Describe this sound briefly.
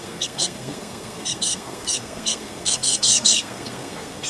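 Small songbirds chirping in rapid, high-pitched twittering runs, coming in several bouts separated by short pauses.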